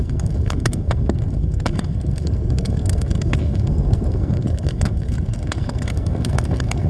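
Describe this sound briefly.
Wood campfire crackling: irregular sharp pops and snaps, a few louder than the rest, over a steady low rumble.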